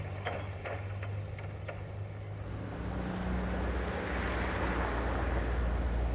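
Diesel locomotive running as the train approaches, its low drone growing louder through the middle. Near the end a multi-tone locomotive horn starts to sound.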